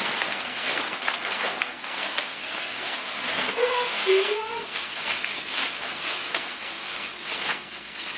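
Plastic bags crinkling and rustling steadily as they are handled and pulled up out of a cardboard box.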